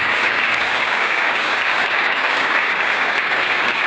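Audience applauding, a steady dense clapping that holds at the same level throughout.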